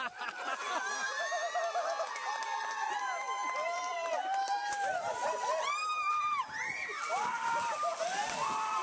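Several people shrieking and shouting over one another in high voices, with water splashing in a swimming pool as they jump into the cold water.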